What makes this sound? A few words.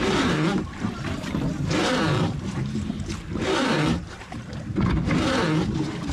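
rowing boat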